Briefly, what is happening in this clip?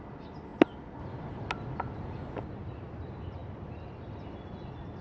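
Outdoor ambience: a steady low hiss with faint, distant bird chirps, broken by a few sharp clicks.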